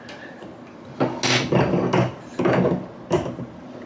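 Irregular metal clicks and clunks from a Lee Classic Turret reloading press being worked by hand, about half a dozen in all after a short quiet start, the sharpest about one and a half seconds in.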